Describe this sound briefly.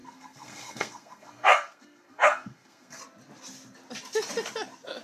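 Two dogs play-fighting.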